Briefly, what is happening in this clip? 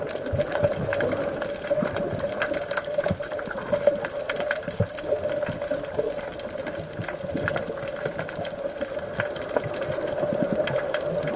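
Underwater ambience picked up by a camera submerged in the sea: a steady mid-pitched hum over a muffled water wash, with light crackling throughout.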